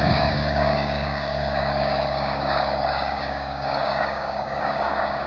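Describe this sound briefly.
Twin CFM56-3 turbofans of a Boeing 737-400 at takeoff climb power, a steady jet roar with a low drone beneath it, slowly fading as the airliner climbs away.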